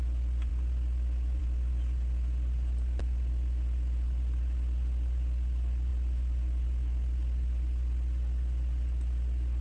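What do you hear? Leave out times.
A steady low electrical hum in the recording, unchanging throughout, with a few faint clicks.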